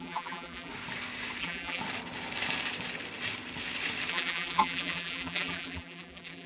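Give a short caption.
Many small neodymium magnetic balls clicking and rattling against each other as a sheet of them is handled and pressed into place: a dense fine crackle with a few sharper clicks. A faint steady hum lies underneath.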